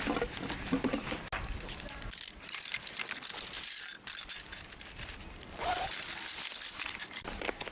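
Fabric stuff sacks and bags rustling and crinkling as camping gear is stuffed into a backpack. It comes in two stretches, one about one and a half seconds in and one about five and a half seconds in.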